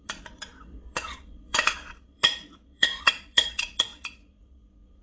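Metal spoon scraping and knocking against a glass bowl while grated carrot is pushed out of it. About a dozen ringing clinks, which stop about four seconds in.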